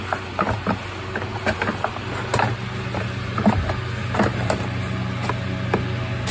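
Light plastic clicks and knocks from handling and dismantling the plastic housing of an Electrolux ErgoSpace vacuum cleaner, scattered and irregular, with the sharpest knocks around two and a half to four and a half seconds in. A steady low hum lies underneath.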